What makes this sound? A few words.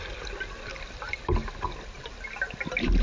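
scuba regulator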